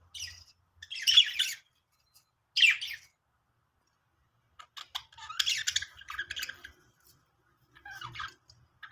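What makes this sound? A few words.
budgerigar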